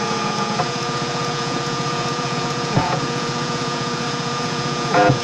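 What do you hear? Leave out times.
Homemade 3D printer running a print: steady whining tones from its stepper motors shift pitch now and then as the head moves.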